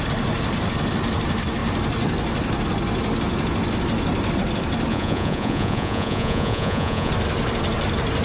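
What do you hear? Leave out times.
Seed-cleaning machine (winnowing fan with sieves) running steadily while cleaning lupin seed: a loud, even mechanical noise without a break.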